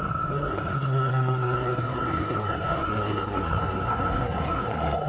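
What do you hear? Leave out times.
Tokyo Metro 10000 series electric train (Mitsubishi IGBT-VVVF) running, heard from inside the car.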